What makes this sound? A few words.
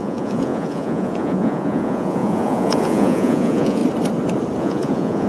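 bicycle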